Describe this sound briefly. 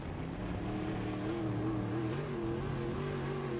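V8 engine of an open-wheel dirt-track modified race car at racing speed, heard from inside the cockpit. The engine note climbs under throttle on the straights and drops as the driver lifts for each turn, repeating lap after lap.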